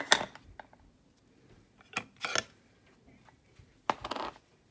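Close handling noises from a pressed-powder makeup compact: three short bursts of plastic clicking and scraping as it is picked up and opened.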